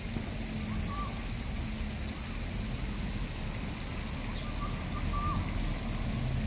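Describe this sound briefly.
Water trickling steadily, with a steady high hiss and a low rumble underneath.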